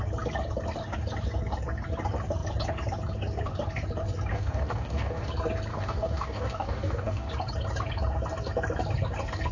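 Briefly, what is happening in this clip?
Aquarium filter running in a turtle tank: water trickling steadily, over a steady low hum.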